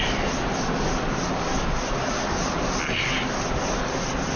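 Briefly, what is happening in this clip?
Whiteboard duster rubbing back and forth across a whiteboard, wiping off marker writing in quick, regular strokes.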